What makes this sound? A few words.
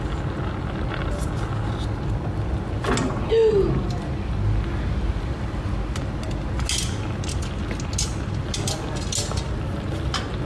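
tongs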